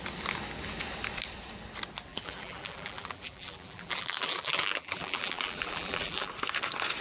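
Small clear plastic parts bag crinkling and crackling in the hands, with scattered sharp crackles that are densest about halfway through.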